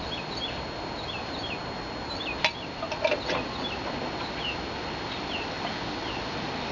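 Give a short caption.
Small birds chirping repeatedly, short quick up-and-down chirps.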